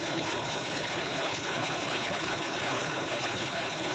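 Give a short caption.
A bhatura deep-frying in a wok of hot oil over a gas wok burner: a loud, steady rush of sizzling oil and burner roar while oil is ladled over the puffing dough.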